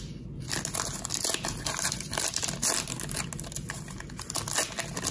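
Crinkling of a plastic trading-card pack wrapper being handled, an irregular run of crackles.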